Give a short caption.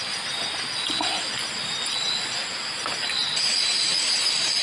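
Rainforest ambience.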